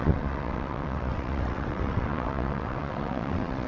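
Road traffic: a car and a box van driving past, a steady noise of engines and tyres, with one brief knock near the start.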